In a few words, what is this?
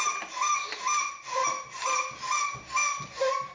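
party blower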